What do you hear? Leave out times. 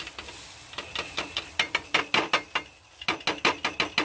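Wire grill basket rattling and clicking against metal skewers as it is opened and the grilled meat skewers are tapped out onto a plate.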